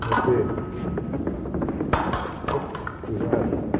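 Fencing blades striking and clinking against each other in quick metallic contacts with short ringing, in two flurries: one near the start and one about two seconds in.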